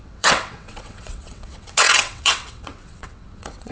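Three sharp snaps and knocks close to the microphone, about half a second in, at two seconds and again half a second later, as paper scratch-off lottery tickets are handled on a table, with faint rustling between.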